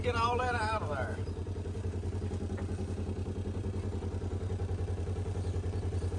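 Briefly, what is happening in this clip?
Polaris side-by-side utility vehicle's engine idling steadily, an even low hum.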